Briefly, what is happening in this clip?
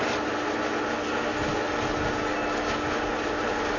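Barrow cement mixer running, its drum turning with water and sand inside, a steady hum under a continuous mechanical rattle. Shovelfuls of sand are tipped into the turning drum.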